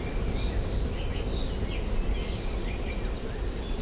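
Countryside ambience: scattered short chirps of small birds over a low, steady rumble.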